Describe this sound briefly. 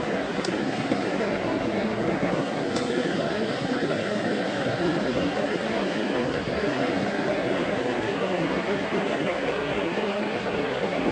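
River water rushing steadily over a low stone weir and its rapids, a continuous hiss of white water.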